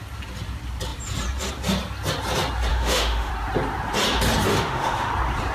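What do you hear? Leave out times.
A Stanley knife cutting the paper backing of a sheet of plasterboard along a scored line, heard as a series of short irregular scraping strokes and knocks as the board is handled and folded along the cut.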